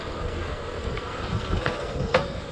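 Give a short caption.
Wind rushing over the microphone and a low rumble from the tyres of a Cannondale Bad Boy 4 bicycle rolling along a paved road.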